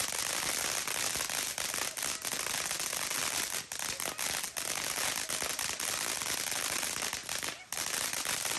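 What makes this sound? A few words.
fireworks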